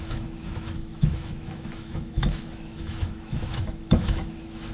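Metal pastry blender cutting cold butter into a flour and sugar streusel in a glass bowl: uneven knocks and scrapes of the blades against the bowl, roughly one a second.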